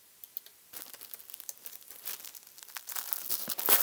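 A computer keyboard being typed on quickly, giving a dense run of irregular clicks and crackle that starts about a second in and grows louder toward the end.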